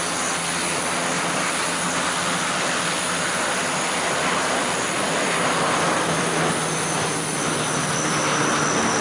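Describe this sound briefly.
Antonov An-26 twin-turboprop transport taxiing, both turboprop engines running steadily.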